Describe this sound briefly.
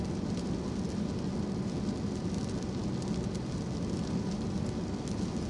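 Steady noise inside a car driving at highway speed in heavy rain: rain on the windshield and roof mixed with tyres hissing on the wet road.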